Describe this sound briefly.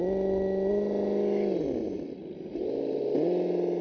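Simulated V8 engine sound from the RC crawlers' Reely V8 sound modules.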